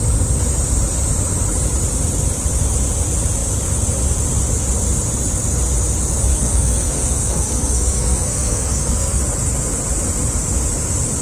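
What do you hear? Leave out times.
A steady, high, sizzling chorus of summer cicadas, over a low rumble.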